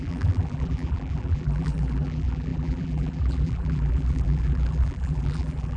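Steady low rumble of motor traffic, with a few faint bites and chewing sounds from someone eating a spring roll.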